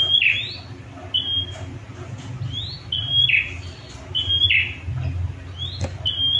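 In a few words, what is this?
prinia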